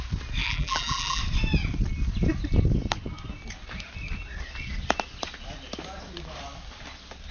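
A rooster crows once, about a second in, over a steady low rumble and a few sharp clicks.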